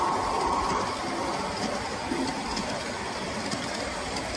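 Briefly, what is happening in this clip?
G-scale model diesel locomotive with loaded hopper cars rolling past on the track.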